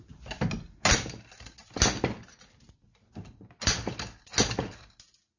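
Irregular metallic clanks, rattles and scrapes as a rusty classic Mini rear suspension trumpet clamped in a steel bench vise is twisted and worked by hand to free its knuckle joint.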